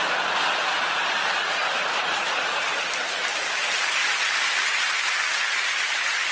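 Large theatre audience applauding and laughing, breaking out suddenly and holding steady.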